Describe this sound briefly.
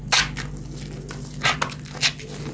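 Wet bar of soap squeezed and kneaded in thick lather by hand: squelching, crackling foam with soft clicks.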